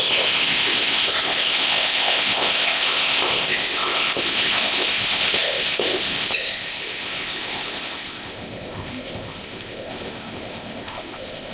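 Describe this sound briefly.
Potatoes, green peas and spring-onion stalks sizzling in oil in a metal kadai while a steel spatula stirs and scrapes them against the pan.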